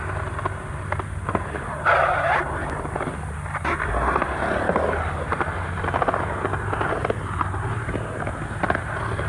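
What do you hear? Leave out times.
Skateboard wheels rolling over a concrete skatepark bowl: a steady low rumble, broken by occasional sharp clacks and knocks from the board.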